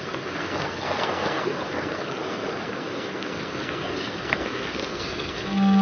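Steady rushing of flowing water. About five and a half seconds in, a low steady hum comes in with two fainter higher tones above it.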